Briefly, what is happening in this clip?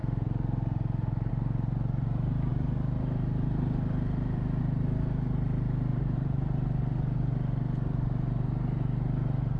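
Bajaj Boxer's single-cylinder four-stroke engine running just after being restarted from a drowning in swamp water.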